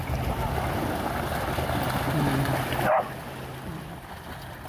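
Dogs splashing through shallow seawater, with wind on the microphone and a low steady hum underneath. About three seconds in, one short, loud dog bark.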